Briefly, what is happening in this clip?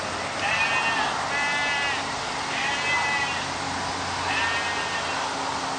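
Several sheep bleating.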